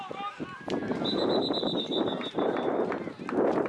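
A referee's pea whistle blown once, a trilling high tone starting about a second in and lasting nearly two seconds, blowing the play dead as the ball carrier is brought down in a pile-up. Spectators talk and call out around it.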